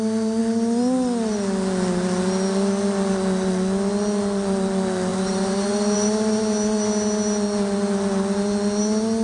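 Motors and propellers of a 550 mm quadcopter humming in flight, recorded by the camera on board. The pitch rises briefly about half a second in, then drops and holds with slight drifts as the throttle changes.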